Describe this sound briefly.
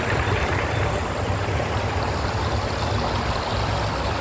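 Shallow rocky stream running over stones: a steady wash of flowing water.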